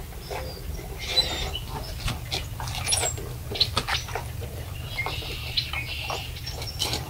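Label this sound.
geese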